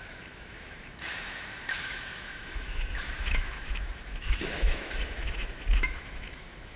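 Badminton play in a reverberant sports hall: several sharp racket strikes on a shuttlecock, with short squeaks. A low rumble comes from the body-worn camera moving with the player through the middle of the stretch.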